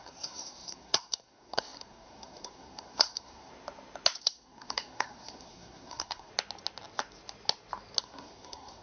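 Snap-on clear plastic lid of a plastic dessert cup being prised open by the fingers: a run of sharp, irregular plastic clicks and crackles.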